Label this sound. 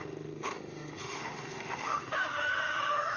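rooster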